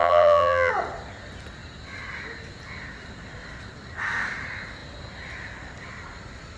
Soundscapes > Other
AMB-Morning,Rooster,Cricket,PeopleWalk,BikePass-Kathmandu,Nepal-11Jul2025,0446H
Morning ambience with rooster, cricket, crow, and other birds, people and motorbike passing - recorded with iPhone 14 internal microphone. Recorded in Satungal, Kathmandu, Nepal.
AMB, Bike, Cricket, Kathmandu, Morning, Nepal, People, Rooster, Walking